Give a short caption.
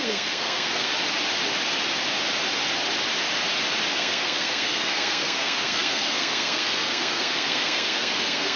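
Steady rush of water from Kravica waterfall.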